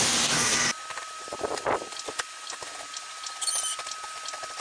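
Hands on a large cardboard shipping box: a rustling scrape on the cardboard for about a second, which stops suddenly, then a few faint scratches and clicks at the box's edge.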